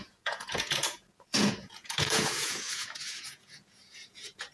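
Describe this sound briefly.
Facit manual typewriter being loaded with a sheet of paper: irregular clicks, clunks and clatter in short bursts as the paper is fed in and the platen knob is turned.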